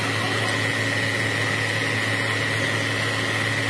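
Truck crane's diesel engine running steadily at idle: a constant low hum with a thin, steady high whine on top.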